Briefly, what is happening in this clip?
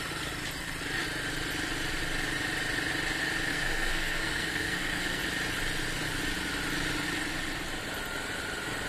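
Honda XR250 single-cylinder motorcycle engine running under way, its note wavering gently up and down, with a steady high whine over it.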